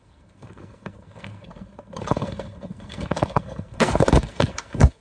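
A phone lying on a trampoline mat being bounced and jostled by someone jumping: a run of knocks and thumps against the microphone that grow louder and closer together, the hardest hits near the end as the phone is thrown about and falls off.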